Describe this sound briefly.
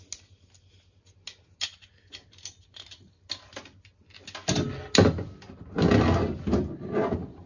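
Sharp clicks and light metal clinks from a perforated steel TV mount bracket and its spacer and bolt being handled.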